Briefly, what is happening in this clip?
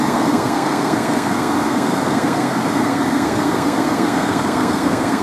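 London Midland Class 350 Desiro electric multiple unit standing at the platform, its equipment giving a steady hum.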